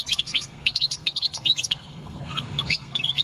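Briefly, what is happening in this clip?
European goldfinch singing: long runs of fast, twittering chirps and trills, phrase after phrase with only brief pauses.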